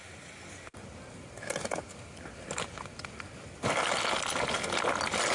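Crunching and clinking of snow and ice, first a few scattered clicks, then from about four seconds in a loud, dense crunching.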